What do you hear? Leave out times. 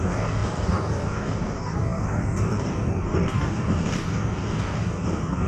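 A KTM-5 tram heard from inside the passenger cabin while it runs along the rails: a steady low running rumble from wheels and motors.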